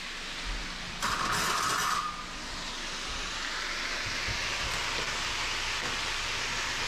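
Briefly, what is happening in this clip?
Stir fry sizzling steadily in a frying pan.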